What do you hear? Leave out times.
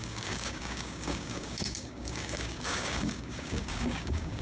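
Thin clear plastic bag crinkling and rustling as a folded micromink fleece blanket is pulled out of it.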